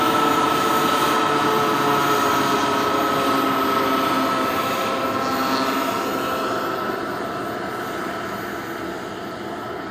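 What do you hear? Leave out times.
Turbine engines of a scale Blackburn Buccaneer model jet whining steadily as it taxis.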